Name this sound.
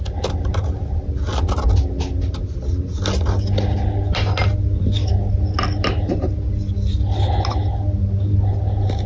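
knife carving wood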